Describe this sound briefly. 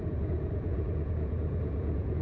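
Ducati Monster S2R's air-cooled L-twin engine running at low revs while the bike creeps along in slow traffic. The pitch steps up a few times as it pulls forward.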